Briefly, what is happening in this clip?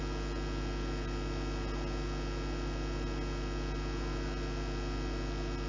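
Steady electrical mains hum with a stack of even overtones, picked up by the recording setup.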